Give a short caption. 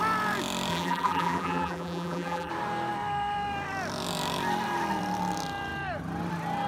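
Chevrolet Monte Carlo SS doing donuts: the tyres squeal in long wavering pitches over the revving engine as it smokes the rear tyres.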